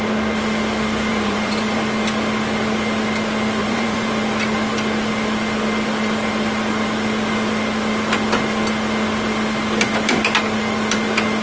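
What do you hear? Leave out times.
Steady machine hum, like a fan running, with a low droning tone and a fainter higher whine.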